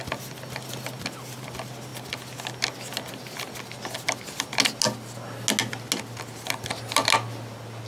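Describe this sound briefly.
Small metallic clicks and taps of a screwdriver driving and tightening a tiny screw into an alternator's brush box.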